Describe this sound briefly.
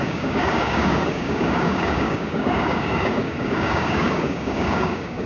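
Level-crossing warning bell ringing in a steady, evenly repeating ding while the barriers are down.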